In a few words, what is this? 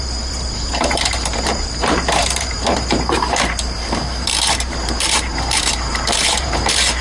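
ratchet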